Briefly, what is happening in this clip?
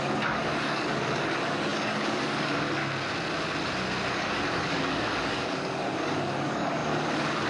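Tracked wood chipper with a 400 hp John Deere diesel engine running under load while chipping logs and blowing chips out of its discharge chute: a loud, steady noise of engine and chipping.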